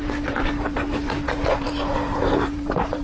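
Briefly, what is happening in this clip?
Close-miked mouth sounds of a person chewing food.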